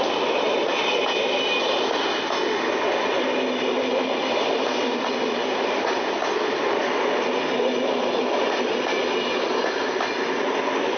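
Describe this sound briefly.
SNCF Corail passenger coaches rolling past at a steady pace.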